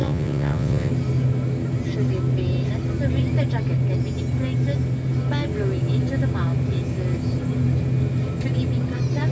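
ATR-72's Pratt & Whitney PW127 turboprop engine running at low power while the plane moves on the ground, a steady low drone with a propeller hum, heard from inside the cabin. People's voices are heard over it.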